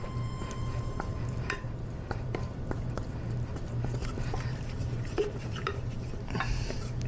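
Wooden spatula stirring and working a thick choux paste in a stainless steel saucepan, with irregular scrapes and taps against the pan as the paste is cooked and dried into a ball. A steady low hum runs underneath.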